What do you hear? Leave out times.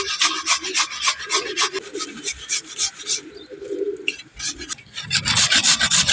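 Carrots grated by hand on a flat metal grater.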